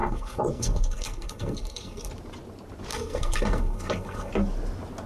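Irregular light taps and knocks as tiny mackerel are unhooked from a sabiki rig and handled on a small boat's deck, over a low rumble of wind and water.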